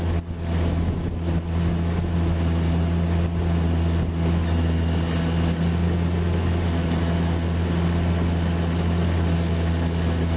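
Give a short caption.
Tohatsu outboard motor running at a steady cruising speed, pushing a small boat; a constant low engine drone that holds one pitch. The newly repaired motor is running well.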